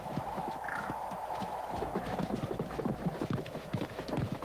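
Bison hoofbeats: irregular heavy thuds on the ground as the bison runs and wheels about, the strongest near the end.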